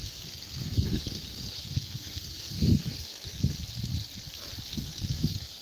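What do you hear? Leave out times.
A steady rushing hiss with irregular low rumbles throughout.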